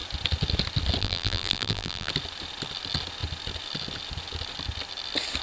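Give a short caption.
Computer keyboard typing in quick, irregular keystrokes, each with a dull low thump as well as a click.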